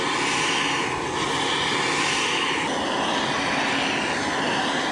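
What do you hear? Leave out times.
Handheld Bernzomatic torch burning with a steady rush of flame, heating the aluminum engine case around a bearing so the case expands and frees the bearing.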